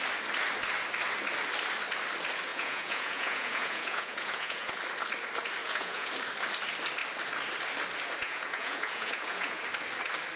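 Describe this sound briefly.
A large audience applauding in a concert hall.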